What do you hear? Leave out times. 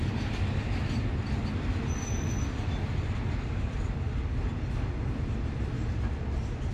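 Container freight wagons rolling past on the adjacent track: a steady rumble of steel wheels on rail, with clicks over the rail joints and a few faint, brief wheel squeals.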